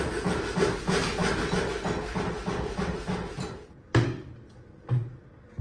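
A steady rhythmic beat stops about three and a half seconds in. A sharp crack follows, then two dull thumps: a broken electric motor on the end of a steel rod striking a concrete floor.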